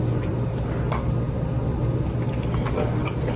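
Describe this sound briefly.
A person chewing a mouthful of chicken, vegetables and rice, with soft wet mouth sounds and a few faint short clicks, over a steady low hum.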